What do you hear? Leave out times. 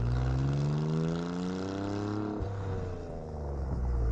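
Alfa Romeo Giulia QV's 2.9-litre twin-turbo V6 heard at its stock exhaust tailpipes while driving, the revs rising and dropping several times.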